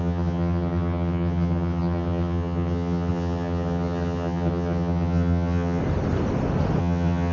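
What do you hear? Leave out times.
Steady city traffic and road noise from a car driving through downtown streets: engine hum and tyre rumble.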